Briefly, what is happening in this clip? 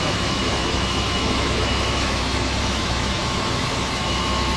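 Steady machinery drone of a running package membrane bioreactor sewage treatment plant, with pumps and aeration blowers, carrying a thin steady high whine over a low hum.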